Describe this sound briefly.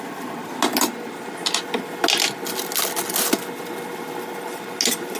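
Kitchen handling sounds: scattered clicks and knocks of a utensil and dishes and a knife on a wooden cutting board.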